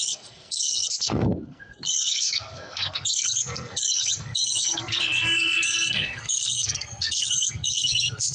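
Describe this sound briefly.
A flock of budgerigars chirping and chattering together without a break: many overlapping quick, high chirps.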